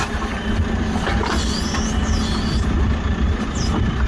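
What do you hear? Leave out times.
Backhoe loader's diesel engine running steadily while its arm works the bucket.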